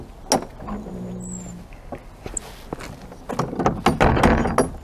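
Iron latch on an old wooden gate clicking as it is worked, followed by knocks and rattles as the gate is opened and shut, busiest about three and a half to four and a half seconds in.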